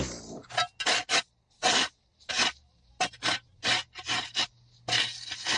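A string trimmer's engine winds down at the start, then a shovel blade scrapes soil and overgrown grass off the edge of a concrete walkway in about a dozen short, quick strokes.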